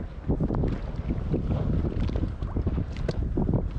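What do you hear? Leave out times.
Wind blowing hard across the microphone, a continuous low buffeting with many short gusts. Under it is choppy sea water around a small inflatable boat.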